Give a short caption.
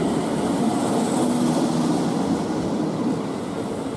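Aoimori Railway 701 series electric train pulling out and rolling past at close range.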